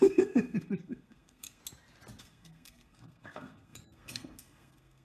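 Scattered light metallic clicks and clinks of a hand ratchet and socket extensions being handled and fitted together.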